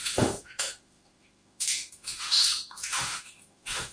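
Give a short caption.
Close-up eating sounds: wet chewing and lip smacking on shellfish.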